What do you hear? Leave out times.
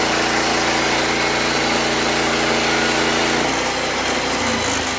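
Wood-Mizer LX55 portable band sawmill running, its engine driving the band blade through a pine log. The engine is steady.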